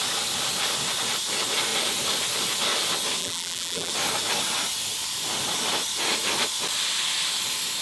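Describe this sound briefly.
Gravity-feed airbrush spraying a light dusting of paint.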